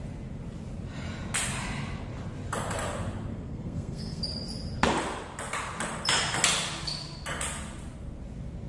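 Table tennis rally: the ball struck by paddles and bouncing on the table, a series of short sharp clicks that come close together about four and a half to seven and a half seconds in, over a steady low hum.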